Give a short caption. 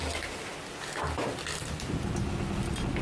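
A few faint, irregularly spaced metallic clicks as a hand tap in a tap wrench is turned, cutting a 1.25 mm pitch thread into a metal bar held in a vise.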